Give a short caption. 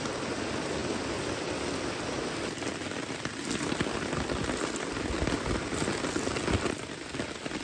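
Heavy rain falling on a tarp and a wooden deck, with water streaming off the tarp's edge.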